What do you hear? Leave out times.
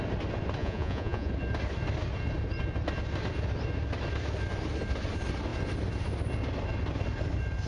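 Freight cars of a long CN mixed freight train rolling past close by, boxcars and gondolas giving way to autorack cars: a steady, deep rumble of steel wheels on rail with a constant clickety-clack. A thin, steady high tone runs over the rumble.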